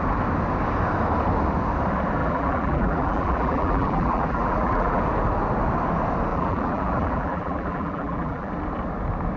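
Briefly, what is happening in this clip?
Road traffic on a multi-lane city boulevard: cars driving past in a steady wash of engine and tyre noise over a low rumble.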